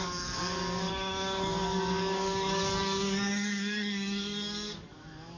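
Small two-stroke petrol engine of a 1/5-scale RC truck running at high revs. Its pitch holds steady and edges slightly upward, then it backs off briefly near the end before picking up again.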